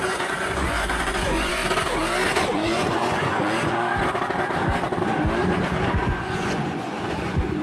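Nissan Skyline's engine revving up and down hard through a drift, with tyres squealing and skidding on the tarmac.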